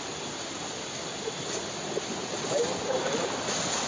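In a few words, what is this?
river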